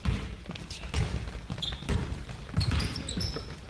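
A basketball dribbled on a hardwood gym floor: about five sharp bounces at an uneven pace, roughly one a second, with a couple of brief high sneaker squeaks on the floor.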